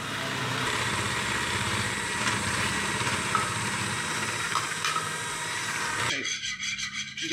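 Electric hand mixer running steadily, its beaters whirring through thick cake batter in a ceramic bowl, with a few sharp clicks as the beaters knock the bowl.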